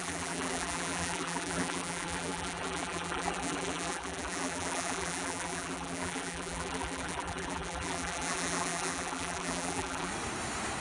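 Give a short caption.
Small waves washing onto a rocky sand beach, heard as a steady, loud rushing noise with no clear breaks.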